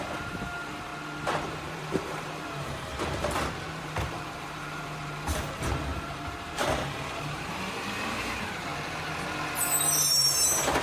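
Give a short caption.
Scorpion automated side-loader garbage truck working.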